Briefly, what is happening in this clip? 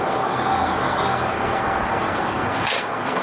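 Sharp clacks from the Crosman Shockwave .22 break-barrel air rifle being handled between shots.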